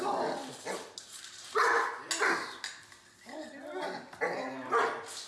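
Great Dane barking and whining with excitement while waiting for its food. There is a rising whine at the start, short loud barks at about two seconds in and again near five seconds, and wavering whines between them.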